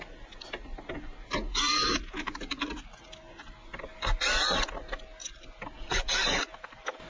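Cordless drill/driver backing Phillips screws out of a Coleman Mach rooftop air conditioner's shroud, its motor running in about three short bursts.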